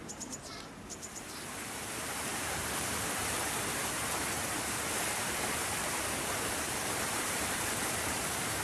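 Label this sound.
noise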